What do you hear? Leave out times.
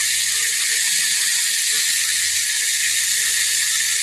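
Whole chicken frying in hot oil in a small pot: a steady, loud sizzle.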